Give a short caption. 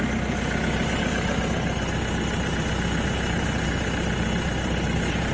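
TYM 654 tractor's turbocharged Deutz four-cylinder diesel engine idling steadily.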